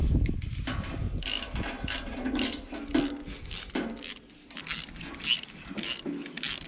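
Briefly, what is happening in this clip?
Hand socket ratchet wrench clicking in repeated runs of quick strokes with short pauses, driving concrete screws that anchor a steel solar-panel mount to a masonry block.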